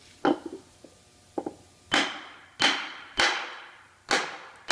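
Hammer blows on a wooden drift block, driving a steel cylinder sleeve down into the aluminium block of a Bentley 6.75-litre V8. A couple of light taps, then from about two seconds in five sharp strikes, roughly every half-second to second, each with a brief metallic ring.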